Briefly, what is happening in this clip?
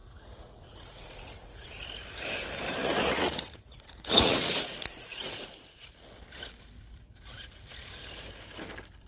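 Radio-controlled mud truck driving over a gravel road, its tyres crunching and scraping over loose stones.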